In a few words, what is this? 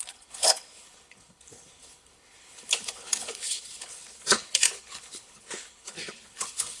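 hand tools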